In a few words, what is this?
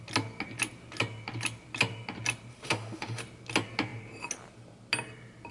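hydraulic press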